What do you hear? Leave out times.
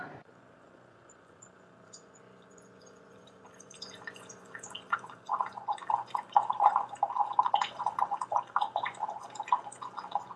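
Keurig single-serve coffee maker pumping hot water into a mug.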